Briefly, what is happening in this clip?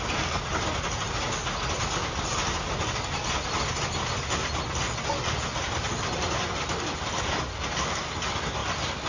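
Steady outdoor noise like a rushing hiss.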